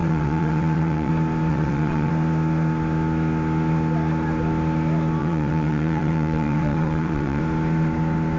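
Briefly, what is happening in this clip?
Motorboat's outboard engine running at a steady cruising speed, one unchanging pitch over a constant rushing noise.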